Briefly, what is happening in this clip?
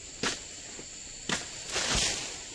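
A pole-mounted harvesting sickle hacking at an oil palm's crown.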